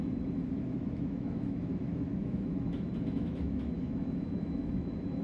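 Steady engine and road noise heard from inside a city bus driving along a road, with a faint high whine throughout and a few light rattles about two and a half seconds in.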